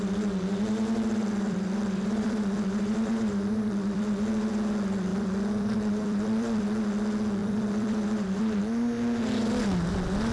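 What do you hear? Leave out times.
The electric motors and propellers of a small drone, picked up by its own onboard camera, running with a steady pitched whine. The pitch dips and climbs back several times as the throttle is eased and reopened in flight.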